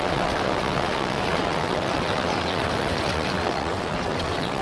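Outdoor garden ambience: a steady hiss with faint bird chirps, a few short high calls coming more often near the end.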